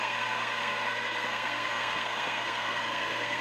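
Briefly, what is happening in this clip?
Old knee-type milling machine running steadily while milling a metal barrel-clamp part.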